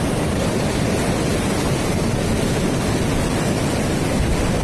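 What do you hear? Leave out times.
Fast, silty mountain river rushing over rocks: a steady, even sound of white water.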